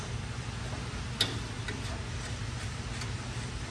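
Light metallic clicks of a brake caliper and its mounting bolts being handled and fitted, two sharp ticks about one and a half seconds in and at the end, over a steady low hum.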